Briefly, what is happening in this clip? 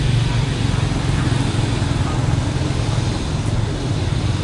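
A steady low rumble like a motor engine running, unchanging throughout.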